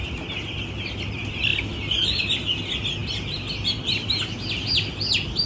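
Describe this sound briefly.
A flock of eight-day-old broiler chicks peeping.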